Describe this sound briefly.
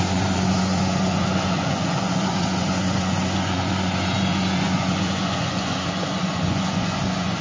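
Kubota DC-70 rice combine harvester running steadily under load while cutting rice: a constant diesel engine drone with the noise of the cutting and threshing machinery.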